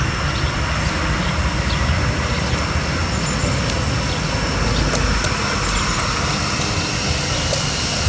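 Analog G-scale model diesel locomotive set running on garden-railway track: a faint steady high motor whine and a few light clicks from the wheels, under a heavy rumble of wind on the microphone.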